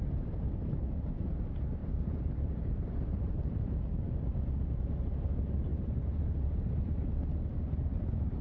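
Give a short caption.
Honda CB1300 Super Bol d'Or's inline-four engine running at a steady cruise, mixed with heavy wind rush on the microphone from riding at speed.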